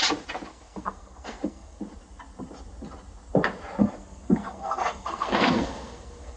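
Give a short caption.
Irregular footsteps, scuffs and knocks on wooden floorboards, with brief rustling of clothing, as a person is lifted and carried.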